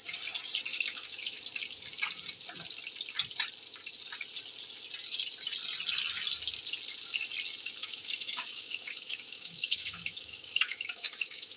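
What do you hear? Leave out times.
Battered fish pieces shallow-frying in hot oil.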